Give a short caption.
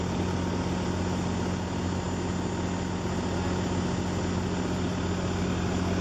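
Heavy vehicle engine idling with a steady low hum.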